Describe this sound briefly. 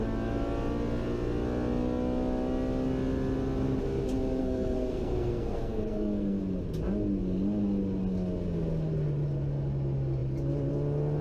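Honda B18C four-cylinder engine, stroked to 1943 cc, heard from inside the Civic's cabin through its custom header and exhaust, working hard around a track lap.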